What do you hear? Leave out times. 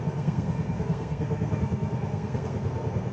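Passenger train running steadily at speed, heard from inside a carriage by the window: a loud, continuous rumble of the wheels on the track with a fast, even flutter.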